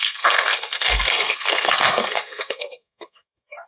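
Hockey trading cards and their pack being handled, with crinkling and rustling and many small crackles. It stops about three seconds in.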